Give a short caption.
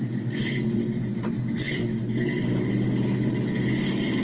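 A vintage car's engine running steadily.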